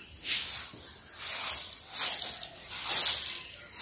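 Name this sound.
broom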